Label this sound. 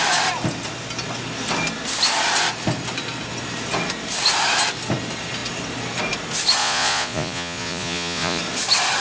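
forging press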